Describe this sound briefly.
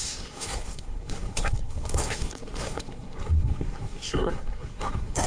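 Footsteps crunching on gravel.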